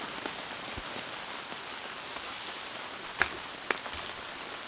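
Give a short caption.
Heavy rain pouring down steadily. A handful of sharp taps and knocks cut through it.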